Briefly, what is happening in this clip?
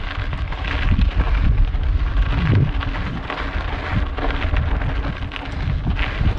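Mountain bike rolling over a rugged dirt and gravel trail, its tyres crunching and crackling on loose stones, with wind buffeting the microphone.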